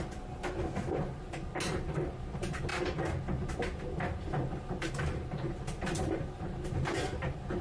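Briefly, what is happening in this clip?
Steady low hum of a running laundry machine.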